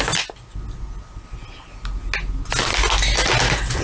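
Packaging rustling and crinkling as items are handled from a box: a short spell at the start, a single click in the middle, then denser crinkling in the last second or so.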